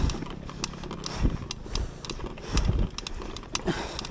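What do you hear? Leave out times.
Mountain bike ridden up a climb: scattered sharp clicks and rattles from the bike and trail.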